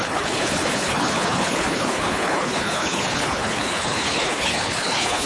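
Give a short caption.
Ocean surf washing onto a sandy beach in a steady, unpitched wash.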